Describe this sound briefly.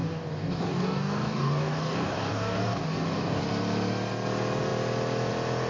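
Yamaha MT-10's crossplane inline-four with an Akrapovic exhaust, heard from the bike while riding: the engine note climbs as it accelerates, peaks, falls away as it slows.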